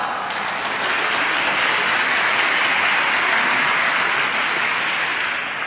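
Audience applauding, swelling in the first second, holding steady, then dying away near the end.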